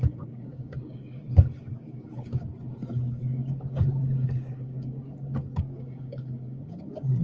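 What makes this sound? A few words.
hum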